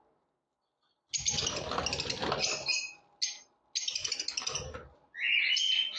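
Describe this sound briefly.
Caged lovebirds squawking shrilly in several short bursts.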